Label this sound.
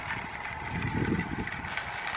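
buzzing drone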